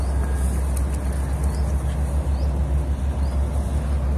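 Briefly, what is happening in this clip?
Low rumble of wind and handling noise on a phone microphone carried at a run, over irregular rustling footsteps on dry pine needles.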